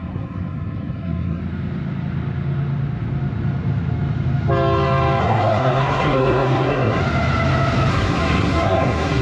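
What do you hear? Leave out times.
An approaching diesel freight locomotive sounds its air horn.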